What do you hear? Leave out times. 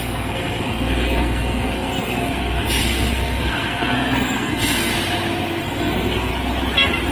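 Heavy FAW diesel truck labouring on a steep mountain bend, its engine rumbling low.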